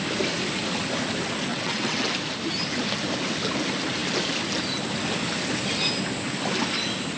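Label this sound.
birds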